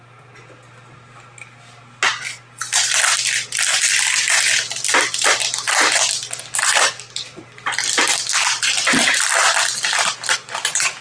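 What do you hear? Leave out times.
A baseball card pack's wrapper being torn open and crinkled by hand.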